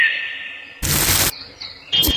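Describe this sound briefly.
Small birds chirping repeatedly, with a few sharp clicks. Three short gritty rushes, the loudest sounds, come from a small metal shovel scooping sand and gravel in a toy trailer.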